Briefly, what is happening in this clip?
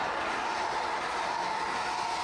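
An intercity express of Mark 3 coaches, hauled by a Class 90 electric locomotive with a Class 82 driving van trailer at the rear, passing through the station at speed.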